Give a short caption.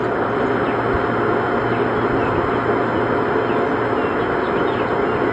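Steady outdoor background hiss, with faint short bird chirps now and then.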